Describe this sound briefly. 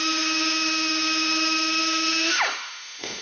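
Die grinder with a burr bit running at a steady high pitch while grinding a groove into a polypropylene bumper cover.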